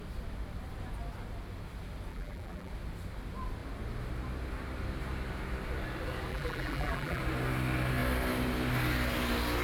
Taipei, Taiwan - Standing on the roadside
Standing on the roadside, Sony PCM D50 + Soundman OKM II